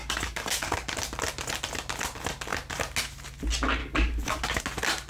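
A deck of tarot cards being hand-shuffled: a fast, uneven run of light papery clicks and flutters as the cards slide and slap together, thinning out near the end.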